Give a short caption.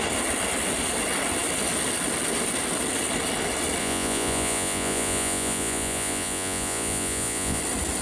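Oxy-acetylene welding torch burning with a steady hiss as its flame melts a puddle in thin sheet metal.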